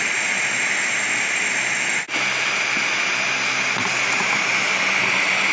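Butane soldering iron with a blowtorch tip hissing steadily as it heats the legs of a surface-mount chip to melt the solder. The hiss cuts out for an instant about two seconds in, and there is one light click about three and a half seconds in.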